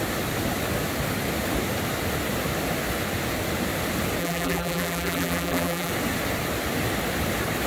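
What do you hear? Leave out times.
Small mountain-stream waterfalls cascading over rock ledges into a pool: a steady, unbroken rush of water.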